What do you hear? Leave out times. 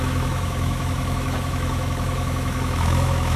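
A steady low mechanical hum, like an engine idling, made of several even, unchanging tones.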